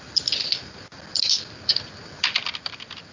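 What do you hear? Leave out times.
Typing on a computer keyboard.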